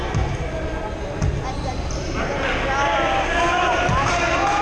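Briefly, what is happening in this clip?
Basketball game in a large gym: a basketball bouncing on the hardwood court, with players and spectators talking and calling out indistinctly, all echoing in the hall.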